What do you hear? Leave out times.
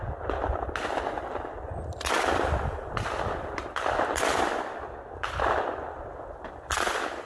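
Shotgun shots on a clay course.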